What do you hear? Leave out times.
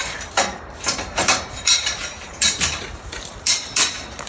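Metal scaffolding tubes and fittings clanking and clicking as they are fitted together on a modular scaffold.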